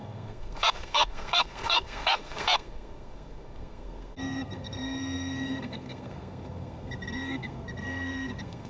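Six loud, evenly spaced call-like notes, about three a second, near the start. About halfway through, a Fisher F19 metal detector sounds its steady target tone in three bursts as the coil sweeps over buried metal.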